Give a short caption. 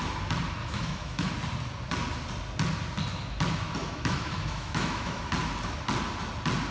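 A squash ball hit over and over in an enclosed squash court.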